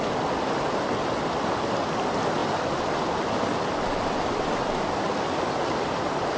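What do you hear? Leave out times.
Eel River water rushing steadily over shallow gravel riffles, an even, unbroken flow sound.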